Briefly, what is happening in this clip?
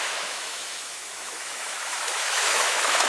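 Small waves lapping onto a sandy shore of a calm sea.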